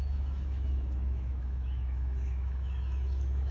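A steady low rumble, with a few faint bird-like chirps now and then.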